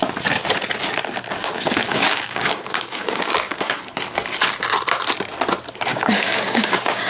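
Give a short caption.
Taped cardboard packaging being pulled and torn apart by hand: a steady run of crinkling crackles and sharp snaps.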